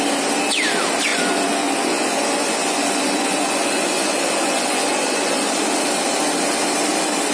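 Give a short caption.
Steady noise of a 2000 mm cast stretch film extrusion line running, with a constant hum.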